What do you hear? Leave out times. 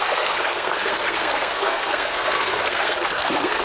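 Running water of a natural stream: a steady, unbroken babbling rush, with fine splashing detail and little deep rumble.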